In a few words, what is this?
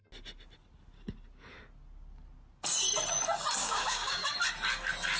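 laughter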